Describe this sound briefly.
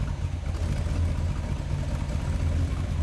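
The 1970 Iso Grifo 7 Litri's Chevrolet 427 big-block V8 idling steadily through its exhaust, a deep, even rumble.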